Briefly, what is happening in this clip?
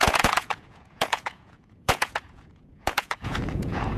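Pistol shots from several shooters firing single rounds along a firing line: a dozen or so sharp cracks at irregular spacing, some in quick clusters.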